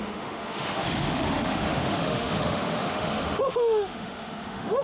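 Small waves washing up on a sandy beach, with a steady surf noise. Near the end come two short calls, each jumping up in pitch and sliding back down, louder than the surf.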